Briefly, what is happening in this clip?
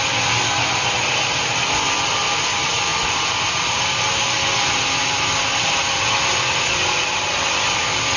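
Vertical band sawmill running steadily, its blade sawing dry teak, with a steady high whine over the cutting noise.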